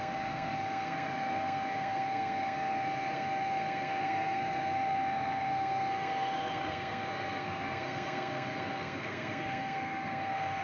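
Plastic pelletizing line running: the steady drone of its extruder and cutting machinery, with a constant whine over it.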